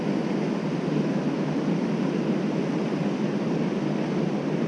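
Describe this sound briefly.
Steady rushing of water pouring over a low-head dam and churning in the white water below it.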